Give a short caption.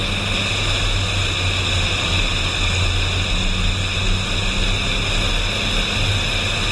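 Ferrari 458 Spider's V8 engine at a steady cruise: a low, even engine drone mixed with wind rushing over a camera mounted on the car's body.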